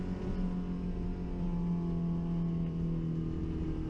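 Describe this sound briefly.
1998 Chevrolet Tracker's four-cylinder engine pulling the SUV along, heard from inside the cabin.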